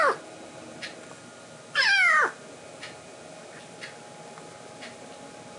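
Kitten meowing twice, two short calls about two seconds apart, each sliding down in pitch at the end.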